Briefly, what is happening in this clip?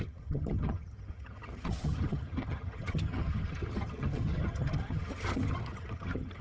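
Water lapping against a jet ski hull, with wind buffeting the camera microphone and a few sharp knocks and slaps.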